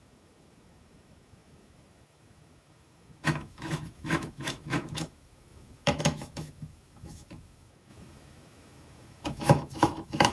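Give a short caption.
Close clicks and scrapes of hand tools: a precision screwdriver taken from a plastic tool kit and turned in the small T8 Torx screws inside a Mac mini's base. They come in two stretches with silent gaps between.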